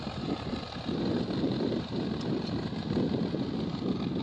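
Swaraj 960 tractor engine running steadily under load while pulling a disc harrow, with wind buffeting the microphone in uneven gusts.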